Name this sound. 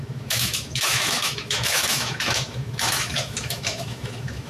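plastic bag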